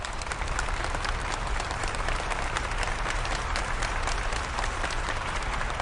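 Crowd applauding: dense, even clapping that swells in after a brief hush and then holds steady.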